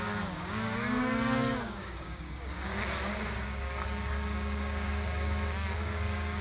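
Radio-control model aircraft motors and propellers buzzing overhead, more than one at once; one rises in pitch and then drops about one and a half seconds in. A short sharp knock near the end.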